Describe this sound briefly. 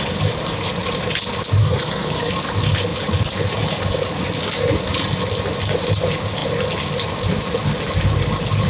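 Marinated pork steaks sizzling in hot oil in a non-stick frying pan, a steady hiss with frequent sharp crackling pops.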